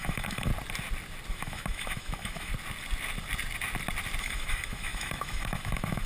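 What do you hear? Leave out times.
Mountain bike rattling and clattering over a rough dirt trail, with a steady rush of tyres over dirt and leaves and frequent sharp knocks from bumps and roots.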